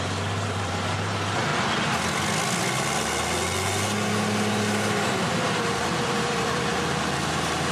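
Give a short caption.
Diesel engine of a Caterpillar motor grader running as it works past close by, over the sound of other heavy earthmoving machines.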